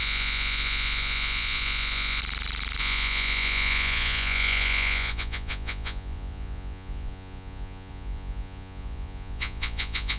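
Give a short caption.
Super EZ graver handpiece hammering a 120° carbide cutter into 304 stainless steel. Its strikes start as separate rapid clicks and speed up into a continuous buzz as the foot pedal raises the strike rate.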